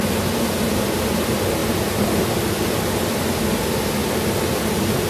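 Water pouring over a concrete spillway and churning in the basin below: a steady, unbroken rush.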